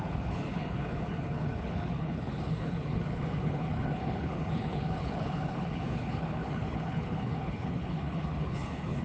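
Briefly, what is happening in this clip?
DART Kinki Sharyo light rail train running past at street level.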